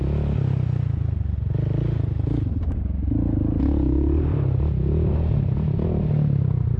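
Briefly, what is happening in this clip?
Honda TRX700XX sport quad's single-cylinder engine idling steadily.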